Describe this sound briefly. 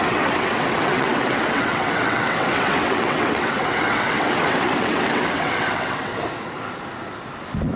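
JR West rapid-service electric train passing through the station at speed without stopping.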